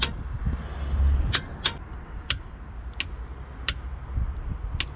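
A torque wrench clicking as the nuts on the ARP cylinder-head studs reach their set torque: about eight sharp single clicks at uneven spacing, over a steady low hum.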